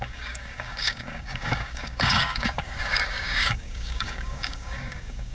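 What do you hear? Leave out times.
Rustling and knocks of paragliding harness gear and a hand-held camera pole being moved, over a steady low wind rumble on the microphone.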